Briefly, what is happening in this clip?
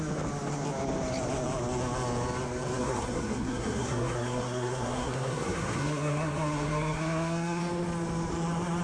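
Racing kart engine heard onboard at full throttle, its pitch climbing steadily on the straights and dropping as the kart slows into the corners, several times over.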